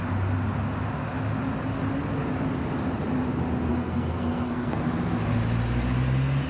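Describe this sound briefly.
Dodge Viper ACR's V10 accelerating hard away, its engine note climbing in several pulls through the gears.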